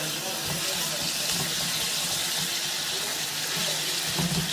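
Sliced zucchini sizzling in olive oil and soy sauce in a frying pan, a steady hiss, with a few soft knocks of a wooden spatula stirring it.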